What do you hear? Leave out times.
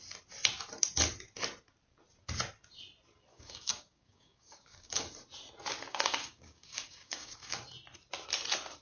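Sheets of paper being folded and creased by hand: faint, irregular rustling and crinkling with short taps, in quick uneven bursts.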